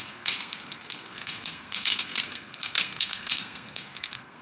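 Wood campfire crackling and popping, with irregular sharp pops several times a second that cut off abruptly about four seconds in.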